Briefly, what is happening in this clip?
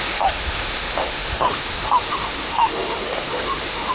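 European common toads (Bufo bufo) calling in the breeding season: a scattering of short, soft croaks at irregular intervals over a steady hiss.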